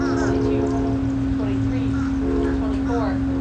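A steady low hum with a few steady higher tones, and short chirping calls that rise and fall over it, scattered throughout.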